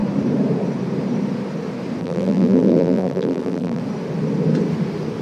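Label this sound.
background noise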